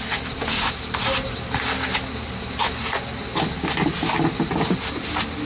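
Plastic motor cover of a Mondial fan being handled and wiped with a cloth: irregular small clicks, taps and rubbing scrapes, with a steady low hum underneath.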